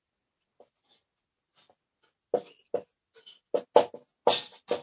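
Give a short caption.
Writing strokes: a few faint scratches.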